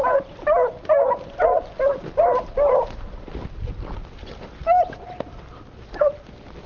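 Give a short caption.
A pack of beagles baying on a scent line. A few separate bays open it.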